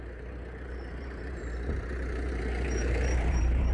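A motor vehicle running: a steady low engine rumble with road noise, growing louder toward the end.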